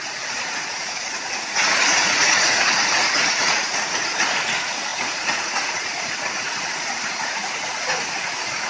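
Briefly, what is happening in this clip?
Waterfall: water pouring over a rock ledge and splashing into the pool below, a steady rushing hiss.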